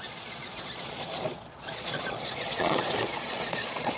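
An Axial AX10 Scorpion RC rock crawler's electric motor and gears whining as it crawls over ice and rocks, with a louder clatter about three seconds in.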